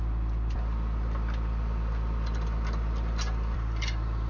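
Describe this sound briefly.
A diesel tow truck's engine idling steadily.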